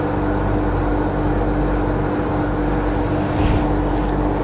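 Steady background hum with a constant low tone: room tone. A faint, brief sound comes about three seconds in.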